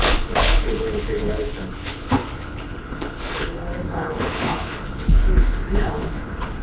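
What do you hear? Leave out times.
Hands opening a cardboard trading-card box and sliding out a card in a clear plastic holder.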